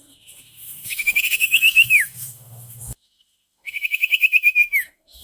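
Young common iora calling: two fast trills of repeated high chattering notes, each about a second long and ending in a downward slur. They are a second and a half apart.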